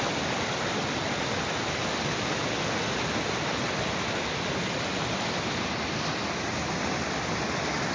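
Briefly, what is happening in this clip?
Fast mountain stream rushing over boulders and a small cascade, a loud, steady sound of white water.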